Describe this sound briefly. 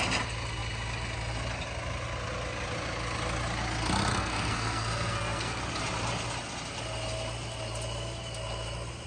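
Diesel tractor engines running, with their pitch and level rising and falling as a tractor pulls a trolley loaded with murum away and another tractor moves in. A few short metallic clanks sound over the engines.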